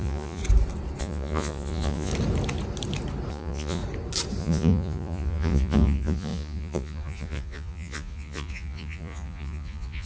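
A lynx point Siamese cat biting and chewing cat grass: a run of small crisp crunches, busiest from about three and a half to about six and a half seconds in. There are low thumps about half a second in and again about five and a half seconds in.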